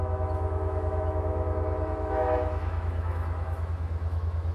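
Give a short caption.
Trinity Railway Express commuter train's horn sounding three blasts, one long, one short.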